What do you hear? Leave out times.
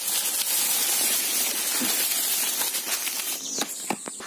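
Repeated sharp chops and knocks of machetes and wooden sticks striking wood and bark.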